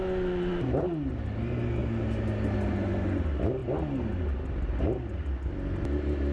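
Vehicle engine running in slow traffic. Its pitch drops sharply about a second in, then dips and rises quickly twice near the middle as it is revved.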